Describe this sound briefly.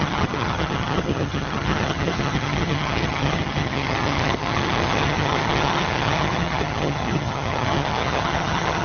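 Fire engines and a ladder truck standing with their diesel engines idling: a steady, loud engine noise mixed with street traffic.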